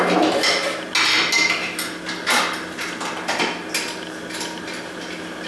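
Hard plastic and metal parts of a Hiblow HP-80 diaphragm septic air pump being handled and fitted by hand during reassembly: a loud clatter at the start, then scattered light clicks and knocks that thin out toward the end.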